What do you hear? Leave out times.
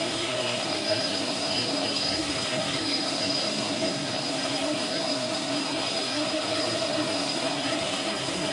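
Helicopter in flight heard from inside the cabin: a loud, steady drone of engine and rotor with a thin, steady high whine over it.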